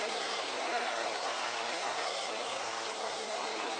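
Chainsaw running steadily as it carves into a block of wood, its engine pitch wavering slightly as the cut loads and eases.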